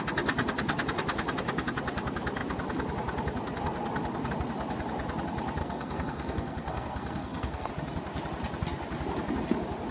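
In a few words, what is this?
steam locomotive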